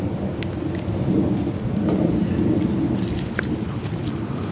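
Light metallic jingling and clicking from a fishing lure's hooks as it is worked free of a small spotted bass's mouth, a few ticks at first and then a dense jangle about three seconds in, over a steady low rumble of wind on the microphone.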